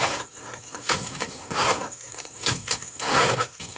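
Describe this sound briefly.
Steel trowel scraping wet cement mortar across a hand-held mortar board, in irregular short scrapes with a few sharp clicks of metal on the board.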